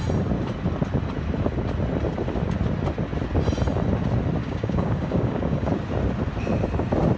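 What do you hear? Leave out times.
Union Pacific diesel locomotives, running as mid-train distributed power units in a double-stack container train, rumble steadily as they roll slowly past. The train's rolling noise goes with them, and a few faint, brief high squeals come now and then.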